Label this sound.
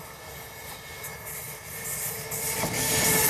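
freight train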